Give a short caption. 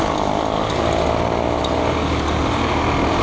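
Single-cylinder trail motorbike engine running under load on a rough dirt track. The pitch rises and falls with throttle and gear changes.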